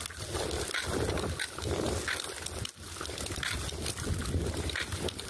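Wind buffeting the microphone in an uneven low rumble, with scattered small knocks.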